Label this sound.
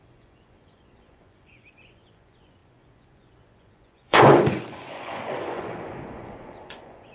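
rifle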